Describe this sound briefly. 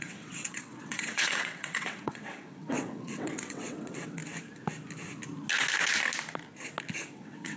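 Paper crackling and rustling as it is crumpled, pressed onto the wet spray paint and peeled off, with a few short hissing bursts from a spray-paint can.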